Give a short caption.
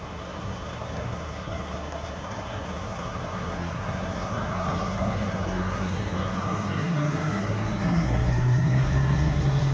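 Diesel engine of a Kenworth long-nose semi-truck running close by with a steady deep hum.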